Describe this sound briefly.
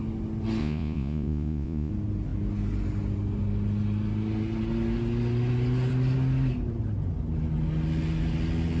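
Volkswagen Saveiro pickup's engine heard from inside the cab, its pitch climbing slowly as the truck accelerates in gear.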